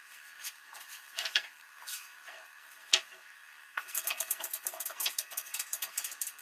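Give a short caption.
Sandpaper on a sanding block rubbed by hand along a wooden frame, in scattered light rasping strokes.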